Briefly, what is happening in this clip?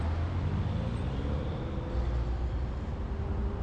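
Road traffic with a steady low rumble.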